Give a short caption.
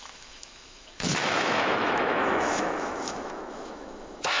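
A large firecracker goes off under an upturned metal pot with a sudden loud bang that throws the pot into the air.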